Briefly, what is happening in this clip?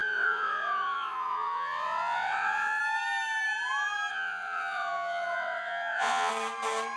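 Several fire engine and police sirens wailing and yelping at once, their rising and falling pitches overlapping.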